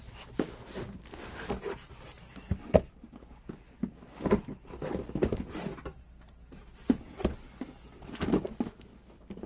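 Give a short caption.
Shrink-wrapped cardboard trading-card boxes being handled and set down on a table: irregular knocks, thuds and rustling.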